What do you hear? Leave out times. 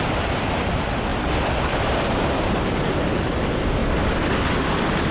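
Water rushing steadily through a narrow gap between earth banks as an overfull pond drains through it, with wind buffeting the microphone.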